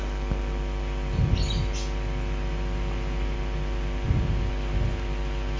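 Steady electrical hum from the microphone and sound system during a pause, with a few faint high chirps about one and a half seconds in and a couple of soft low puffs.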